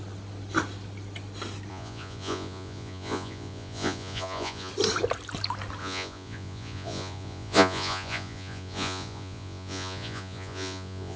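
Pool water lightly sloshing and splashing around a cattle dog paddling in a swimming pool, with a cluster of small splashes about five seconds in as a hand dips into the water. A sharp click about seven and a half seconds in is the loudest sound, over a steady low hum.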